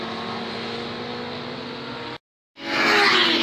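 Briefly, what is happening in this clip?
Sport motorcycles running at speed on a race circuit, with several engine notes droning steadily across the track. After a brief cut, one motorcycle passes close at high speed, loud and falling in pitch as it goes by.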